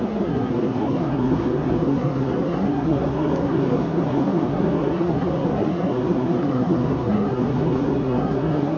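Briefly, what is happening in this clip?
A car's engine running steadily with tyre and road noise while driving, heard from inside the cabin.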